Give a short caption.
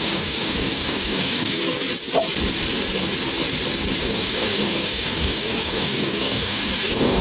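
Sizzling of skewered meat and vegetables grilling: a loud, steady hiss.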